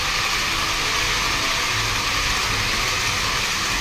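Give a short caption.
Endo HO-gauge 923 series Doctor Yellow model train running on the track: a steady hiss of the wheels rolling on the rails.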